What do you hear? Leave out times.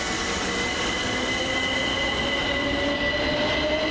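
Class 377 Electrostar electric multiple unit moving through the station.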